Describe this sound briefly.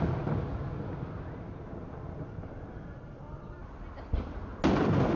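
Aerial fireworks shells bursting.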